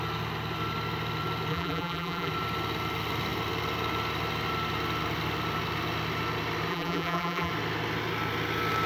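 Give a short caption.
Diesel tractor engines working steadily under heavy load as a Digitrac tractor pulls a loaded trolley with a Swaraj 855 helping. The engine speed holds without dropping.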